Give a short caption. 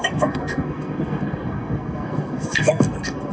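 A few sharp clicks and light knocks in loose pairs, from hands handling plastic wiring-harness connectors among the metal hydraulic solenoids, over a steady background hiss.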